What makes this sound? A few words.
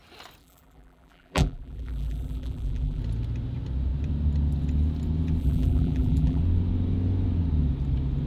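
car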